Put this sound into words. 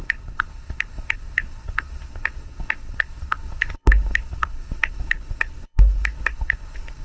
Sound effects > Objects / House appliances
Cel Phone iPhone typing dialling sound Humdrum
Sound of dialling on an iPhone 14